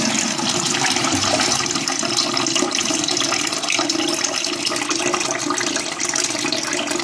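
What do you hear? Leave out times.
A toilet flushing, heard with the cistern lid off.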